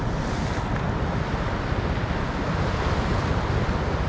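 Steady wind rushing over the microphone, mixed with the wash of water around a kayak.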